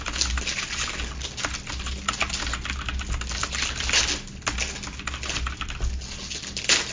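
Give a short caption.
Computer keyboard typing: a fast run of light key clicks. At times it is mixed with the crinkle of foil card-pack wrappers being handled and torn open.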